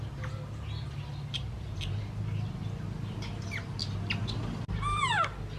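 Baby macaque squeaking with many short, high chirps, then giving one louder squeal that falls in pitch near the end, over a steady low hum.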